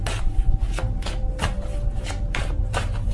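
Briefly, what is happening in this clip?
Tarot cards being shuffled by hand: a quick, irregular run of soft card clicks and flutters.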